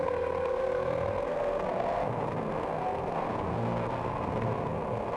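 Radio-controlled T-28D Trojan model airplane in flight, heard from on board: its motor and propeller drone with a pitch that sits low at first, rises about one and a half seconds in, then holds steady. Loud wind rush on the microphone runs underneath.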